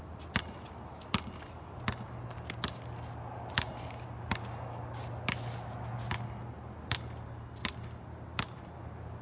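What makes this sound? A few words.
basketball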